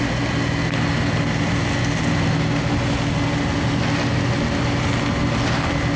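A steady low mechanical hum, with a five-week-old kitten giving one short, high, falling meow near the end.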